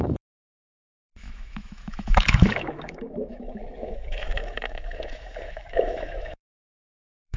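Muffled underwater bubbling and sloshing heard from beneath the surface as swimmers exhale clouds of air bubbles, with a loud gurgling rush of bubbles about two seconds in. It sits between two short stretches of dead silence.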